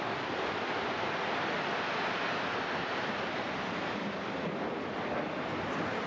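A loud, steady rushing roar from the North Tower (WTC 1) collapse and its onrushing cloud of dust and debris sweeping into the street.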